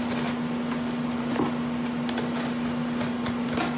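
Scissors and a cardboard box being handled to open it: a couple of short soft clicks, about one and a half seconds in and again near the end, over a steady low hum.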